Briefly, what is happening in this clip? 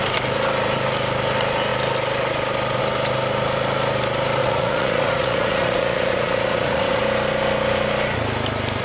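Honda Rubicon 520 ATV running at a steady riding speed, its engine holding a steady pitch with a high drone on top.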